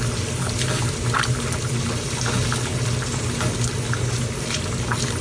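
Braised pork-leg broth simmering in a stainless steel pot, bubbling steadily over a low steady hum, with a few light clicks of a ladle against the pot as leaves are pushed in.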